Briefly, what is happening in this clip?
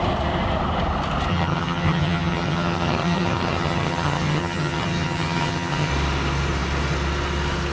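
New Holland T2420 compact tractor's diesel engine running steadily under load, driving a rear rotary mower whose blades grind through a pile of cut berry vines.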